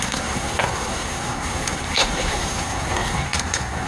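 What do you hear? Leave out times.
Dry branches being picked up and sorted by hand, knocking against each other. A handful of short, sharp clacks.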